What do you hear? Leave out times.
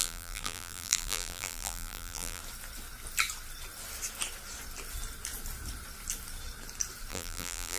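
Fingers mixing rice with fish curry gravy by hand.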